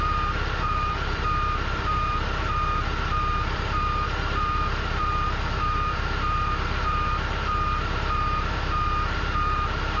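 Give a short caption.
1998 New Flyer C40LF bus's rear-mounted natural-gas engine idling steadily with the engine door open. A high-pitched tone, pulsing rapidly, sounds over the engine.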